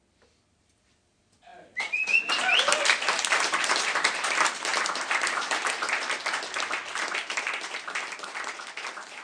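Audience applause breaking out suddenly about one and a half seconds in, with a whoop or two at its start, then slowly tapering off. Before it, the last ringing note of the jazz band fades away.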